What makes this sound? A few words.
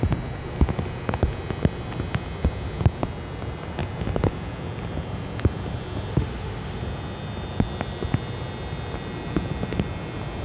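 ambient hum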